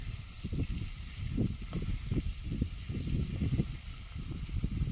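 Strong, storm-like wind buffeting the microphone as an irregular low rumble in gusts, over a steady hiss.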